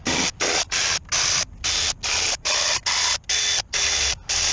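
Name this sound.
air tool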